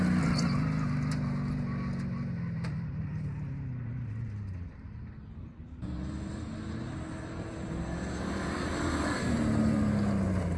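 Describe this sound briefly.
Comp safari off-road race vehicles' engines revving hard as they drive past. The pitch climbs up through the revs and falls away several times.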